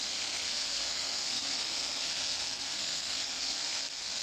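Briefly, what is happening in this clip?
Hot oil sizzling steadily around Colombian corn buñuelos (corn-dough fritters) deep-frying in a pot at medium heat.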